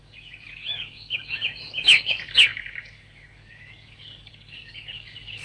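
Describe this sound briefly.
Birds chirping and twittering in bursts of short calls and trills.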